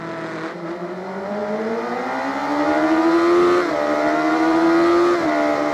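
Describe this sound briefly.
Yamaha FZ600 inline-four racing motorcycle engine, recorded on the bike at race speed. The revs rise and fall through the lap.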